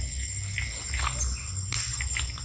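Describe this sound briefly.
Insects shrilling steadily at a high pitch, with scattered soft crackles of footsteps through dry grass and leaves.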